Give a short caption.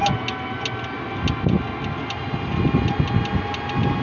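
A road vehicle driving along, heard from on board: engine and road noise with a steady high whine over an uneven rumbling rattle, and scattered sharp clicks.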